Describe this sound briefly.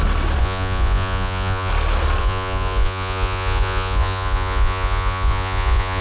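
Tractor diesel engine idling steadily: a constant low rumble with a thin, slightly wavering whine above it.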